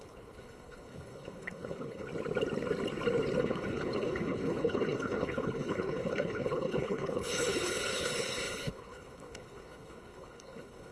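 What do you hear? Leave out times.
Scuba diver breathing through a regulator underwater.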